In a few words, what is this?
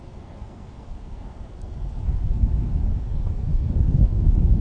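wind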